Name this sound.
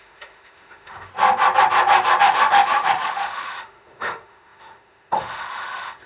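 sandpaper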